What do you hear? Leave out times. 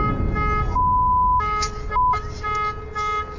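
Car alarm going off, set off by someone sitting on the key fob.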